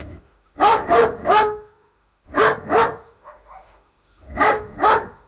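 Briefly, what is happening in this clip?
German Shepherd dog barking.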